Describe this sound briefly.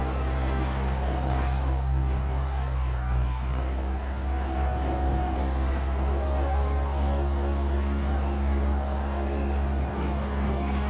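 Paramotor engine and propeller running steadily in flight.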